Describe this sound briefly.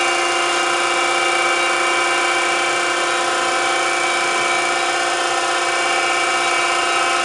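Norton hydraulic surface grinder running: a steady machine hum with several pitched tones from its motor and hydraulic pump as the hydraulic table traverses back and forth.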